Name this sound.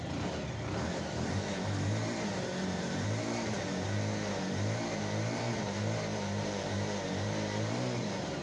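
motorcycle engine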